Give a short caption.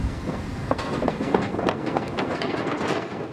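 Loose wooden planks of a bridge deck clattering and rumbling under a vehicle's tyres as it drives across.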